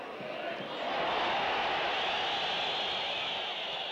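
Football stadium crowd noise swelling about a second in, then holding at a steady loud level.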